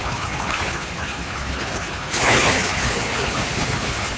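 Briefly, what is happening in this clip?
Water pouring in a wide sheet from a filter return outlet into a koi tank, a steady splashing rush.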